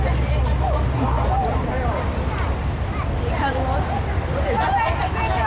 花瓶岩, Hsiao Liouciou Island - In the small coastal
In the small coastal, Sound of the waves, Tourists, Cruise whistle
Zoom H2n MS +XY
1 November 2014, 09:39